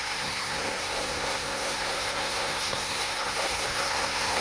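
Chicken curry gravy sizzling in a kadai over a wood fire, a steady hiss that holds even throughout.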